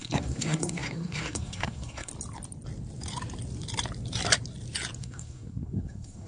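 Siberian husky biting into a raw cucumber held in a hand and chewing it: irregular crisp crunches, the loudest at the first bite.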